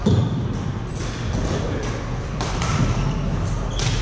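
Badminton rackets striking a shuttlecock in several sharp cracks, one about three and a half seconds in as a player jumps to hit, with a heavy thud near the start, over a steady low hum in a large hall.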